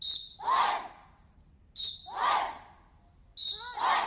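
A group of children shouting together in unison, three times about every second and a half, keeping time with a martial arts drill. Each shout comes just after a short, sharp, high tone.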